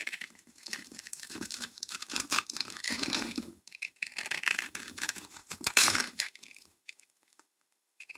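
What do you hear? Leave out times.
Hands crushing and crumbling a heap of dry, brittle soap shards: a crisp, uneven crunching and crackling that comes and goes in handfuls.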